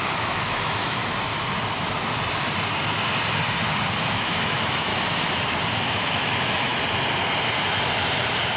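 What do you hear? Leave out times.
Jet engines of a Boeing 737 Classic freighter running steadily at taxi power as the aircraft taxis past, a continuous rushing rumble with a thin high whine.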